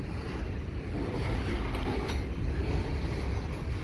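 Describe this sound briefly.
Double-stack intermodal well cars loaded with shipping containers rolling past: a steady low rumble of steel wheels on rail, with a few faint clicks.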